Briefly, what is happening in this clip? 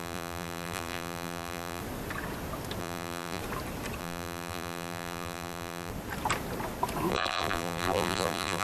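Water splashing and trickling in irregular bursts as a wet nylon gill net is handled over the side of a small outrigger boat, with a few sharp clicks.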